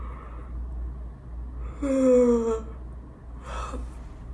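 A woman sighs aloud once about two seconds in, a voiced sigh falling in pitch, followed by a short breath; a steady low hum runs underneath.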